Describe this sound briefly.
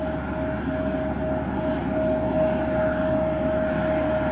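Jet engine whine and rumble from a regional jet's rear-mounted turbofans at taxi power.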